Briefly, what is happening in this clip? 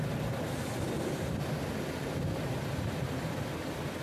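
Wind buffeting the microphone: a steady low rumble with gusty thumps.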